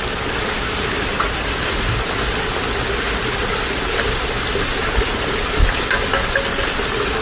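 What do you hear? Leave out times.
Steady trickle of running water.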